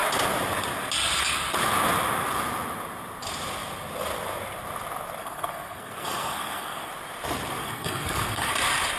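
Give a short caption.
Skateboard wheels rolling on a smooth skatepark floor and ramps, broken by sharp clacks of the board popping and landing. Several abrupt cuts.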